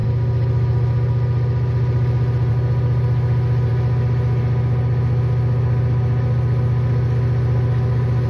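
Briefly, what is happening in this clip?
EMD 645E3 sixteen-cylinder two-stroke diesel prime mover of an SD40-2 locomotive running flat out in throttle run 8 during a load test, giving a loud, steady, deep drone.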